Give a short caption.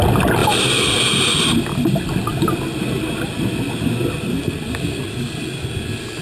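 Scuba diver breathing through a regulator underwater.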